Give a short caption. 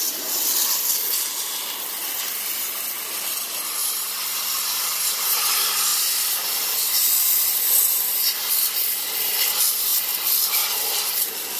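High-pressure water jet hissing as it blasts caked mud off a Kubota walk-behind tractor's engine and frame, the spray spattering on the metal, over a steady low hum.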